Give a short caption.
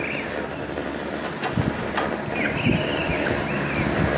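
A small bird chirping in short phrases, with a couple of dull knocks, the first the loudest sound here.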